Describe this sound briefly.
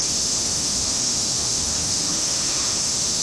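Steady, high-pitched chorus of insects chirring.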